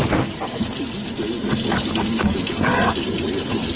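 A phone being handled and set in place: scattered knocks and rubbing on the casing, over a steady rushing hiss like running water.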